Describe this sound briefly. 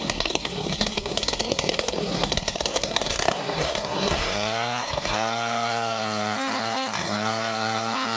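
Large two-stroke Stihl chainsaw cutting into a mahogany trunk on the back cut of a felling, running at high revs under load.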